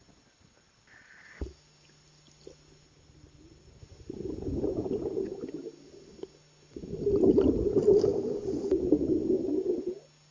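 Scuba exhaust bubbles heard underwater, bubbling and gurgling past the camera in two long bursts, the second longer and louder. They come after a short knock about one and a half seconds in, as the camera goes under, over a faint steady low hum.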